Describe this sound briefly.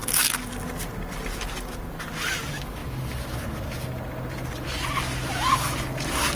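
Padded neoprene fishing-rod protectors being pulled and worked over the rod sections, making rubbing and scraping handling noise.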